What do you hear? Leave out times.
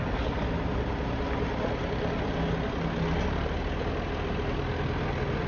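International Harvester farm tractor's engine running steadily at low speed as the tractor is driven and turned.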